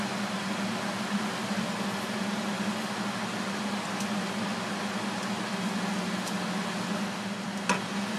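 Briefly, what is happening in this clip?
Small flatbreads frying in a lightly oiled non-stick pan.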